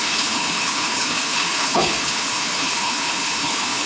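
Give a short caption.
Sawmill band saw and its drive machinery running steadily.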